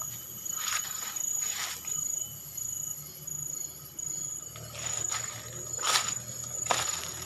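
Forest insects calling with a steady high-pitched trill, with a few short rustles and crunches of someone moving through the undergrowth, several of them in the second half.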